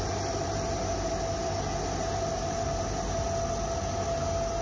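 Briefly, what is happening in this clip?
The Super Guppy's four Allison T56 turboprop engines run at low taxi power.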